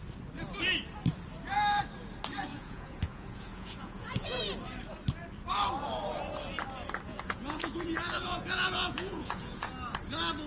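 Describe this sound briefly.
Footballers shouting to each other across the pitch in short calls, with a few sharp thuds of a football being kicked.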